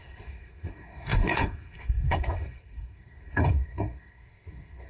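A truck camper's sliding bathroom door being handled and slid open: a loud double clack about one and a half seconds in, a few softer rattles, and another sharp knock about three and a half seconds in.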